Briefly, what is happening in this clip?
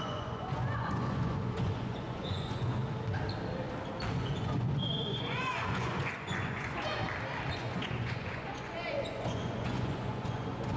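Indoor volleyball rally: sharp hits of the ball, sneakers squeaking on the wooden court, and players and spectators shouting, echoing in a large sports hall.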